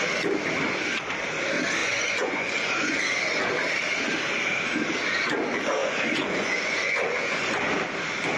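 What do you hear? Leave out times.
Several small electric radio-controlled ministox cars racing on a carpet track: a steady, slightly wavering whine of motors and gears mixed with tyre noise, with scattered clicks and knocks as cars bump the barriers and each other.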